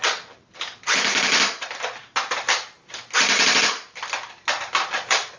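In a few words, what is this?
airsoft gun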